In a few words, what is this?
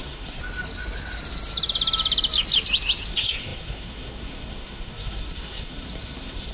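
songbird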